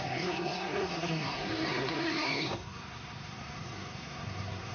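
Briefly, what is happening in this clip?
Dremel rotary tool with a cut-off wheel running at top speed with a steady high whine.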